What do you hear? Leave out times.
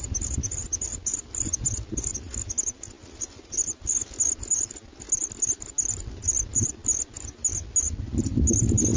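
African pipit nestlings begging.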